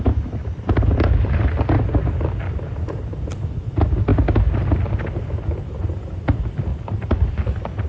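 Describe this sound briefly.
Fireworks going off at a distance.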